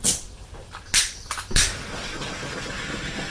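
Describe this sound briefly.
Small handheld butane torch.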